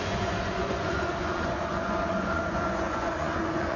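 Rear distributed-power diesel locomotive of a loaded coal train passing close by: engine and wheel-on-rail noise with a few steady whining tones, loud and even throughout.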